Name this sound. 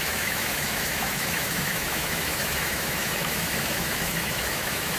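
rain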